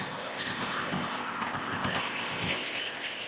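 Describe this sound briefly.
Model Class 57 diesel locomotive running along the layout's track, its motor and wheels whirring steadily.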